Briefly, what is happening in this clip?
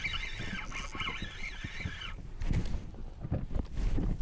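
Spinning reel being cranked to bring in a freshly hooked fish, its gears whining with a wavering pitch. Wind buffets the microphone.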